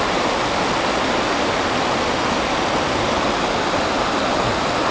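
Shallow river rapids rushing over a rocky shoal: a steady, even rush of water.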